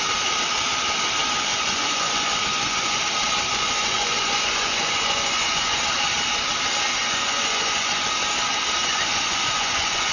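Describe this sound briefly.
Industrial band sawmill running, its blade cutting a large log lengthwise: a steady dense mechanical noise.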